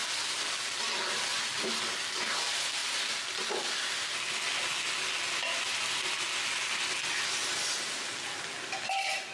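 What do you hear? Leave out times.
Raw chicken pieces sizzling in hot chilli spice paste in a metal wok, with a metal spatula scraping and knocking against the pan as they are stirred and turned.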